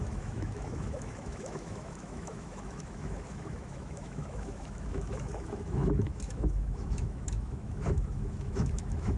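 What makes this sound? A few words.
boat engine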